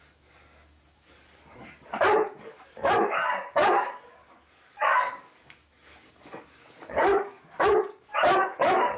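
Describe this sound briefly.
Dog barking in four bursts of calls with short pauses between, during a tug-of-war over a stick.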